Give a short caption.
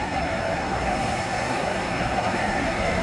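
Class 45 diesel-electric locomotive's Sulzer twelve-cylinder engine running as the locomotive rolls slowly in, a steady engine drone that grows louder as it draws closer.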